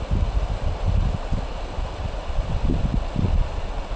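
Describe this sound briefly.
Wind buffeting the microphone in irregular low gusts over the steady rush of a fast-flowing river's current.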